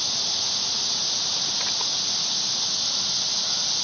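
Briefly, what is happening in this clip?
Steady, high-pitched outdoor insect chorus buzzing without a break.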